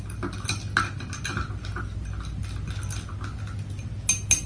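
Ice clinking against a tall glass as a mojito is stirred with a long stirrer: soft, scattered clicks at first, then a quick run of sharper, brighter clinks near the end.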